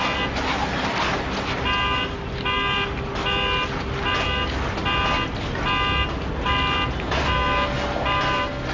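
Car alarm honking its horn over and over at an even pace, nearly two honks a second, over a steady low rumble.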